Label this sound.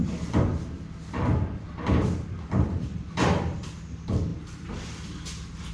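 hand tools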